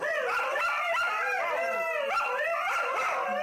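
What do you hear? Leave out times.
A husky and a cocker spaniel howling together, several overlapping howls wavering up and down in pitch.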